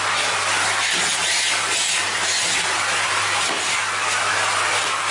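Vacuum cleaner running with a steady motor hum, its nozzle on a metal wand being moved over a plastic ride-on toy car. The suction hiss swells and fades as the nozzle passes over and off the surfaces.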